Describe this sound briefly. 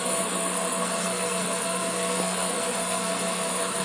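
The DIY CNC router's 500 W spindle motor running steadily, a faint electric hum with a few steady whining tones.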